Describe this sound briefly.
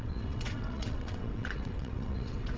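Fast food restaurant room noise: a steady low hum with scattered light clicks and knocks.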